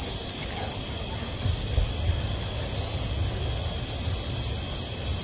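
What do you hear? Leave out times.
Steady high-pitched insect chorus of crickets trilling without a break, with a faint low rumble underneath.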